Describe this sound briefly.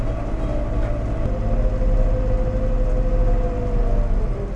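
Tractor diesel engine running.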